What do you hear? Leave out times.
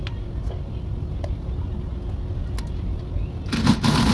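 Sharp clicks and knocks of a plastic wheel-arch moulding and its clips being worked loose by hand and tool, over a steady low shop rumble.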